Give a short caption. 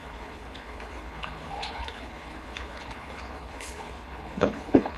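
People eating off bamboo skewers at a table: scattered small clicks and mouth sounds.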